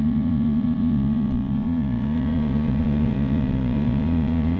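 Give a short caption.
Boeing 737-800's CFM56-7B turbofan engines at takeoff thrust, heard from the cabin: a steady drone with several whining tones above it, during the climb-out just after liftoff.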